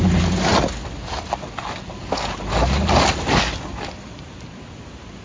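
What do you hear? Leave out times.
Toyota 4x4 truck engine revving in short surges as it crawls a rough off-road trail.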